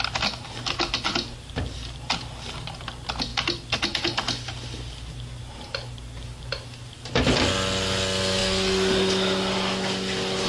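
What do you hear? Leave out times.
Typing on a keyboard: quick bursts of clicking keystrokes with short pauses between.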